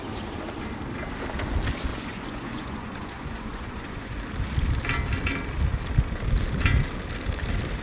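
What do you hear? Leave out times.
Wind buffeting a phone's microphone over the steady rolling noise of riding along a brick-paved street.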